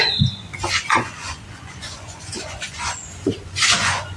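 Wooden spoon stirring dry flour, yeast and sugar in a plastic bowl: soft, intermittent scraping strokes, with one a little after a second in and a longer one near the end.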